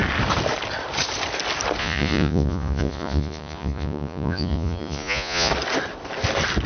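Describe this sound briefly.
Strong wind buffeting the microphone as a dense low rumble.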